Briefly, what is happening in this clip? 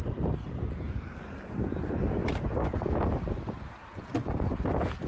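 Wind buffeting a phone microphone outdoors, a rough, uneven rumble with handling noise.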